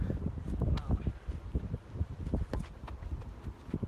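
A football struck hard by a kick: one sharp, loud thud about three-quarters of the way through, over a low rumble of wind on the microphone.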